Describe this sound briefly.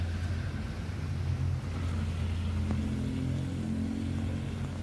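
A motor vehicle's engine running with a steady low hum.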